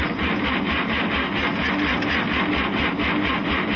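Starter motor cranking the 1951 Studebaker Champion's flathead six-cylinder engine on its first start after a rebuild. It makes a steady, evenly pulsing churn of compression strokes that begins abruptly, and the engine does not fire.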